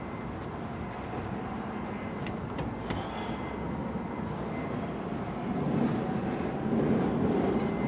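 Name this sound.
vehicle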